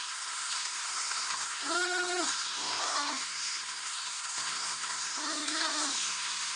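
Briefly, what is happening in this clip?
Small electric motor and gears of a toy bullet train running with a steady buzzing whir on its plastic roller-coaster track. A child's short vocal sounds break in a few times.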